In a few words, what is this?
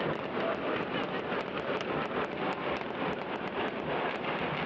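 fireworks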